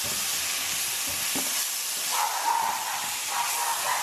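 Rice and canned corn kernels sizzling in a hot pot while a spatula stirs them. The spatula scrapes the pot, with two brief, brighter scraping sounds between about two and four seconds in.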